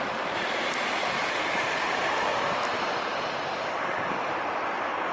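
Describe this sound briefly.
Steady rushing roar of ocean surf breaking.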